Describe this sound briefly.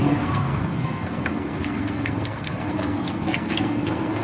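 Small clicks and clinks of fingers and food against a stainless steel bowl while eating, with a rooster crowing in the background.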